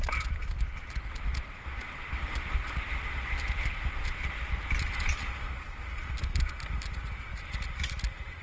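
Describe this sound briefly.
Downhill mountain bike descending a dirt trail at speed: wind buffeting the helmet-mounted microphone, with the bike rattling and scattered clicks and knocks from the chain and frame over roots and bumps.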